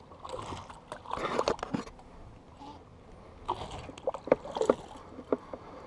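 Hooked largemouth bass splashing at the surface beside a boat as it is brought in to be landed by hand, in two bouts, about half a second in and again about three and a half seconds in, with a few sharp clicks and drips among them.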